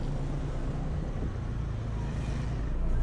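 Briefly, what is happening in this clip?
Steady road traffic noise, with vehicle engines running low and even.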